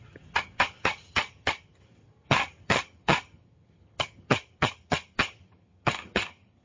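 Small hammer tapping a retaining pin into the filling-coupler housing of a PCP air rifle: a run of sharp metallic taps in quick groups of three to five, about sixteen in all. A brief metallic ring near the end.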